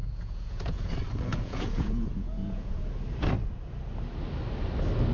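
Jeep Wrangler Rubicon's engine idling, a steady low rumble, with a couple of sharp clicks and a hiss building near the end.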